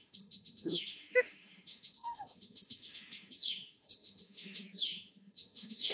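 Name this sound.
chirping animal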